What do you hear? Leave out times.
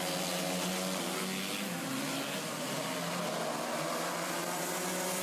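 Several 250cc winged dirt-oval racing karts racing around the track, their engines revving up and easing off again and again as they pass through the turns and along the straights.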